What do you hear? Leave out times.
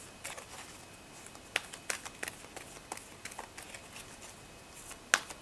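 Tarot cards being shuffled by hand.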